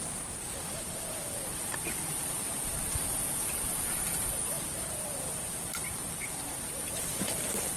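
Insects chirring in a steady high-pitched drone over flooded grassland, with a few sharp clicks in the second half.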